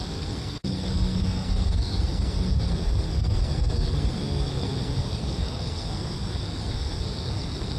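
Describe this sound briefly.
A faint, steady chorus of insects, an even high-pitched trilling.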